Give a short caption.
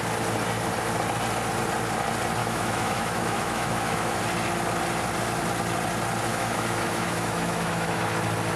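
Single-engine light aircraft's piston engine and propeller heard from inside the cockpit, running steadily during the ground roll on the runway.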